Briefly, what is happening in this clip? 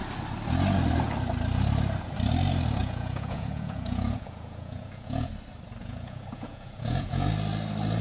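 Engine of a modified off-road 4x4 revving in repeated surges under load as it climbs a muddy creek bed.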